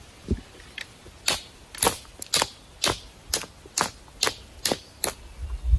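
Sharp, evenly spaced clicks of a knapping tool worked against the edge of a flint piece, about two a second and some nine in a row, as the edges are abraded to prepare striking platforms for flaking.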